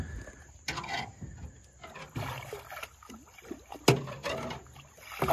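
Water splashing and knocking against a boat hull as an arrowed fish is worked at the surface beside the boat, with a sharp knock about four seconds in.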